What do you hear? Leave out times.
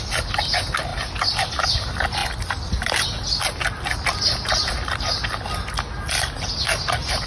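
Giant panda biting and chewing a fresh bamboo shoot: irregular crisp crunches and cracks of the fibrous shoot breaking between its teeth.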